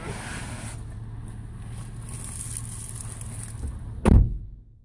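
Toyota FJ Cruiser's 4.0-litre V6 idling while a passenger climbs out through the open door with clothing rustling, then the door is slammed shut about four seconds in. After the slam only the engine's low hum is left inside the closed cab.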